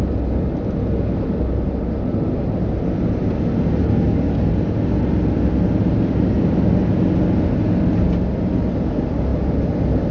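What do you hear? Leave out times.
Steady low rumble of heavy road traffic, the running of diesel truck engines and road noise, with no single vehicle passing by.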